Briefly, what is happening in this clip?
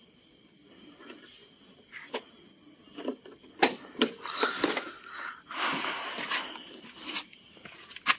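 Scattered light clicks and knocks.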